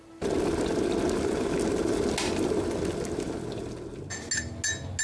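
Liquid poured in a steady stream into a china cup for about four seconds, fading out. Three quick, sharp clinks follow near the end.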